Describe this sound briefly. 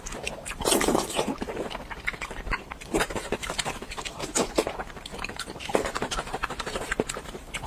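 Close-miked wet eating sounds: slurping, sucking and chewing of sauce-soaked food.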